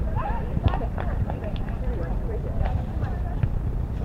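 Distant, indistinct voices of several people talking and calling across open sand courts, with a few short sharp knocks over a steady low rumble.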